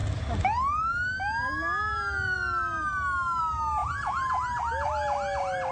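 Fire truck siren wailing in long rising and falling sweeps, then switching about three and a half seconds in to a fast yelp of about three sweeps a second, over the low rumble of truck engines.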